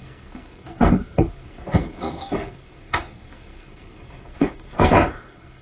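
Earthenware cooking pot and its clay lid being handled on a wooden table: a run of separate knocks and clinks, the loudest a short clatter about five seconds in as the lid comes off the pot.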